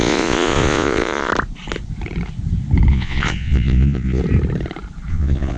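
Wandering albatrosses in courtship display: one loud rasping, rapidly pulsed call lasting about a second and a half, then a few sharp single clacks of bill snapping, over a low rumble.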